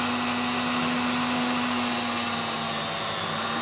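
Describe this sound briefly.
Handheld rotary tool with a small disc running at speed, grinding a small metal chisel blade.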